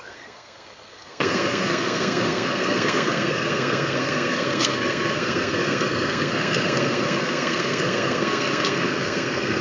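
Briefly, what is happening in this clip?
A few faint bird chirps in quiet.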